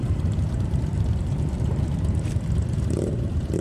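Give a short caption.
Motorcycles riding slowly in a group, their engines a steady low rumble.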